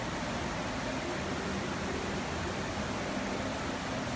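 Steady rush of water from an indoor surf-simulator wave machine, a thin sheet of water pumped at speed up a padded slope, spraying under a bodyboard.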